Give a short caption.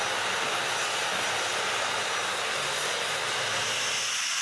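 Steam locomotive venting steam: a loud steady hiss from Reading & Northern 4-6-2 Pacific No. 425's cylinder cocks.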